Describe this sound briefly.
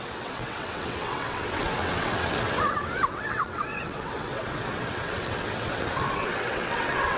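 Whirlpool spa jets churning the pool water into a steady, rushing bubbling.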